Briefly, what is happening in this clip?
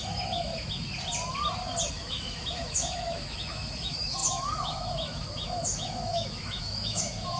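Several birds calling.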